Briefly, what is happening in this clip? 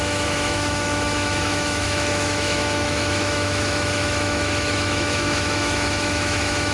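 Belt-driven hammer mill (pulverizer) running steadily while grinding maize for cattle feed: a loud, even drone with a constant whine that holds without change.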